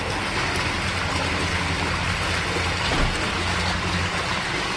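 Steady splashing rush of a swimming pool's water-feature jet falling into the pool, over a low steady hum.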